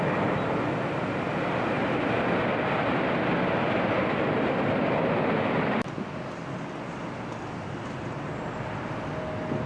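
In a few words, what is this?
jet airliner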